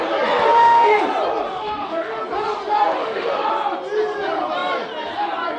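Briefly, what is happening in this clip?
Crowd of ringside boxing spectators chattering and shouting, many voices overlapping.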